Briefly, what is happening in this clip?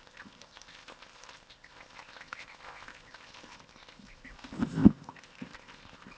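Flock of young white ducks calling as they swim and dabble in shallow water, short high calls and quacks scattered throughout.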